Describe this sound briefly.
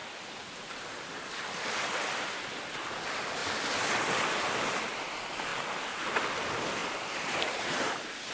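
Ocean waves breaking on a shore.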